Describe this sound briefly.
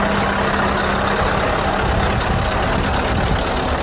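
Scania R500's 16-litre V8 diesel engine idling steadily.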